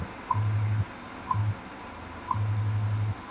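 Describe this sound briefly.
WWV time signal on 10 MHz heard through a software-defined radio receiver.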